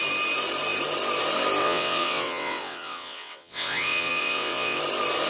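Team Associated DR10 RC drag car doing a burnout on a 3S LiPo: its brushless motor and gears whine, jumping straight up to a steady high pitch over the hiss of spinning tyres. The whine winds down after about two and a half seconds, then revs up again to the same pitch about four seconds in.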